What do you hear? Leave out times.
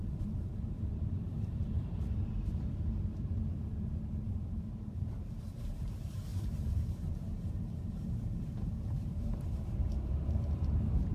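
Car cabin noise while driving: a steady low rumble of engine and tyres.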